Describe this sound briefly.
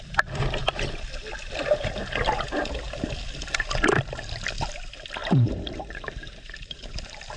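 Sea water sloshing and gurgling, heard muffled with the camera under the surface, with scattered small knocks and splashes.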